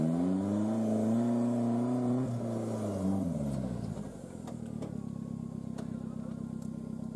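Off-road 4x4's engine revved hard, its pitch rising, holding, then dropping away about 3 to 4 seconds in. Then an off-road 4x4's engine runs steadily at low revs, with a few sharp clicks.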